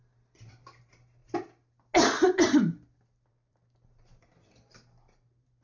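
A woman coughs, a short loud fit about two seconds in, among a few light knocks and rustles as cardboard product boxes are picked up and handled.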